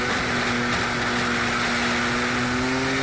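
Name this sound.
model airplane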